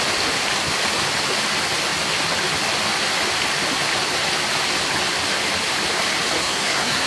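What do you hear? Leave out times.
Steady rush of a shallow flowing stream.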